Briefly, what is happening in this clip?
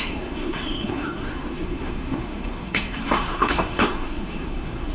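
A steel spatula clinks against a ceramic plate and a metal pan as curry pieces are served.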